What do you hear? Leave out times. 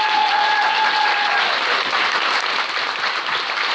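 Audience applauding steadily.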